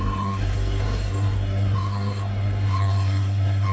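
Bobcat E32 mini excavator's diesel engine running steadily while its travel alarm beeps, a single high tone about half a second long repeating roughly once a second as the machine tracks along.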